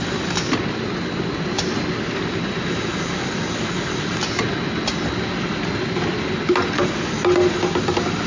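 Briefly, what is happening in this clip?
Automatic bottle labeling machine running on gallon jugs.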